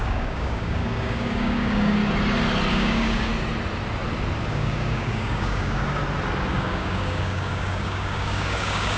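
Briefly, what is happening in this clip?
Wind noise on the microphone and ride noise from a moving bicycle: a steady, uneven rush with no distinct events.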